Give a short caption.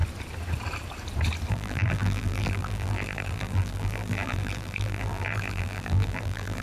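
Small waves lapping and splashing against a kayak's hull, with irregular low thumps.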